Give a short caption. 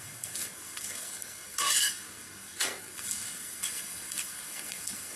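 Flat metal spatula scraping and tapping on an iron tawa as a thepla flatbread is pressed and shifted while it cooks in oil, over a steady faint sizzle.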